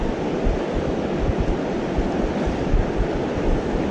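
Wind buffeting the microphone in irregular low gusts over a steady rush of fast-flowing river water.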